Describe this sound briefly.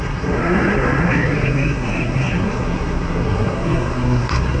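Steady low rumble of an idling engine.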